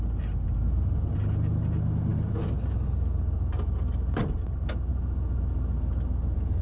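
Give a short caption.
1974 Chevrolet truck's gasoline engine on a Quadrajet carburetor, running steadily at low speed as the truck creeps forward.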